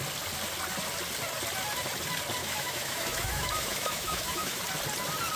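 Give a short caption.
Water pouring from an artificial rock-wall cascade and splashing into a shallow pool, a steady rushing splash.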